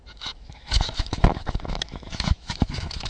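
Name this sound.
handling noise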